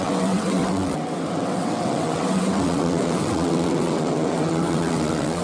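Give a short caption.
A pack of 150cc four-stroke underbone racing motorcycles revving hard and accelerating away together, many engines at once at high revs.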